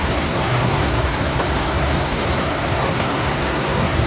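Heavy rain falling steadily, an even, unbroken hiss of a downpour.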